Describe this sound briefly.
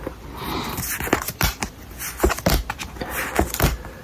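Trading cards being flipped through one at a time and tossed onto a pile of cards.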